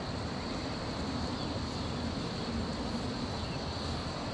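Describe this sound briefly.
Homemade radio-controlled model seaplane flying overhead: its motor and propeller give a steady high whine over a lower drone that swells and eases a little.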